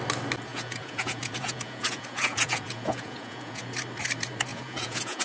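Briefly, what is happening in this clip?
Spring-loaded metal scoop scraping thick muffin batter from a stainless steel bowl, its release lever clicking as portions drop into a muffin tin: a run of irregular short clicks and scrapes over a faint steady low hum.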